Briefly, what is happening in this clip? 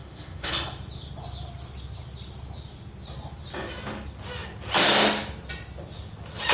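Scattered clicks and knocks of hand work on a steel buggy frame.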